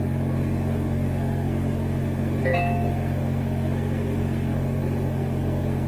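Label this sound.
engine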